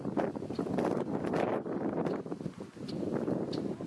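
Wind buffeting the microphone, a loud uneven rumble with irregular gusts that eases off at the very end.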